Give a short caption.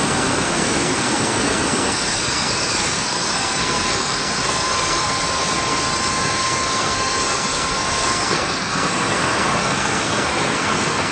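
Handmade turbojet engine running steadily on its thrust stand: a loud, even roar with a high turbine whine.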